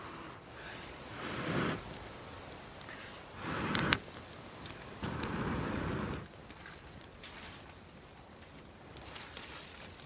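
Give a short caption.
A person blowing hard on a smouldering ember nested in a bundle of dried bracken to bring it to flame.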